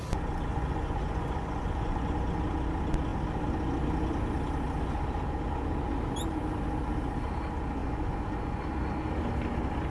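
Semi-truck engine running steadily, heard from inside the cab through a dashcam microphone as a constant rumble and hum that cuts in suddenly just after the start.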